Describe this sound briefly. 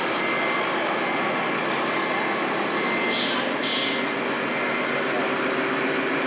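Reversing beeper from an RC scale truck's sound module.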